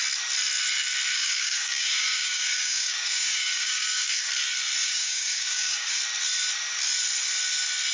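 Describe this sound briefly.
Turning gouge cutting a dry walnut blank spinning on a wood lathe, a steady noise of wood being sheared off as the blank is roughed round.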